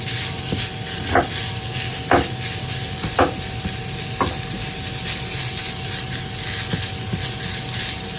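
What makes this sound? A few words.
frying pan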